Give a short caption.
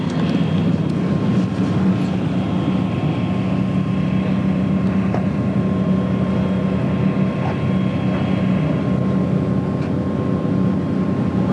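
Wind buffeting the camcorder microphone with a steady rushing noise, over a constant low hum.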